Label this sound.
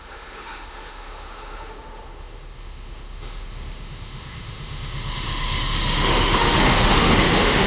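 train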